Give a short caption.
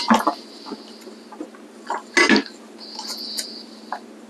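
Scattered knocks and taps of a cleaver and hands on a wooden cutting board while spring onions are trimmed.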